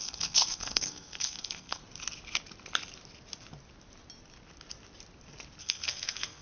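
Light crinkling and crackling as a cube of fresh yeast is handled and crumbled by hand over the egg in a bowl of flour. It comes in two spells with a quieter gap in the middle.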